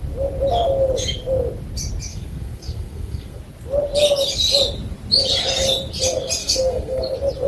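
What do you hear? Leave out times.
Birds calling.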